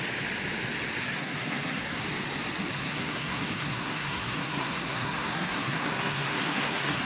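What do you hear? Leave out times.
Shallow stream running and splashing over rocks: a steady rush of water.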